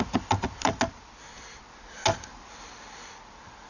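A quick run of about five light clicks and knocks, then one sharper knock about two seconds in: a drilled polycarbonate piece being handled and fitted onto its mounting bolt.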